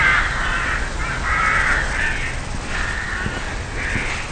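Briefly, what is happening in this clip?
Crows cawing in repeated bursts, over steady footsteps on grass and a low rumble on the microphone.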